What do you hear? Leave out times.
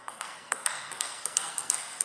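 Table tennis rally.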